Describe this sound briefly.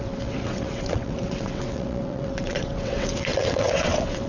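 Kitchen work noise over a steady electric hum: scattered sharp clicks.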